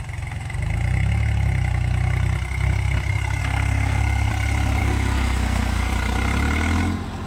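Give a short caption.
Swaraj 735 FE tractor's three-cylinder diesel engine running steadily under load while puddling a flooded paddy field on cage wheels.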